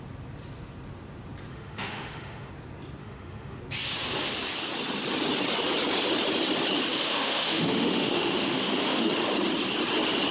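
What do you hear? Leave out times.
High-pressure washer wand spraying water onto a semi truck.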